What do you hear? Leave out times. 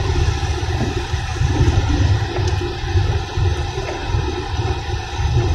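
Steady in-car road noise while driving on a wet highway in the rain: a low rumble from engine and road, with hiss from the tyres and the rain.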